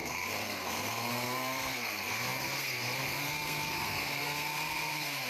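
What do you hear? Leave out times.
Brush cutter engine driving a rotary weeding-tiller head with its blades spinning in the air.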